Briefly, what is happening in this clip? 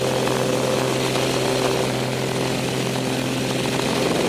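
Pitts biplane's piston engine and propeller running steadily, heard from inside the cockpit with air rushing past.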